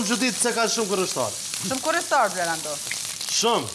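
Indistinct, muffled voices talking over a steady hiss.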